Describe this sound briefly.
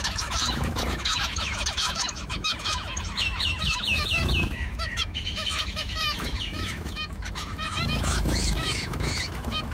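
Zebra finches calling, a steady stream of many short, overlapping chirps and beeps from several birds at once.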